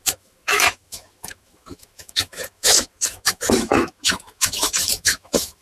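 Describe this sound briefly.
Close-miked eating of braised marrow bones: wet chewing, smacking and sucking as the marrow is drawn out of the bones. It comes in short spells with brief gaps between.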